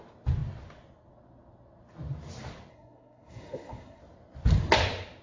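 Bare feet thudding and stamping on a wooden floor as a karateka steps and kicks through a kata, with the swish of the cotton gi. There are four thuds, and the loudest one, with a sharp swish, comes near the end just after a front kick.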